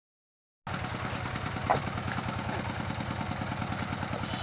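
A small engine running steadily with an even chug, about ten beats a second, starting just under a second in after a brief dropout; a short call cuts through about two seconds in.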